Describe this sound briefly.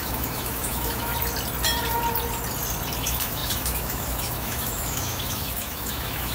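Northwestern crow pecking peanuts from a ceramic dish.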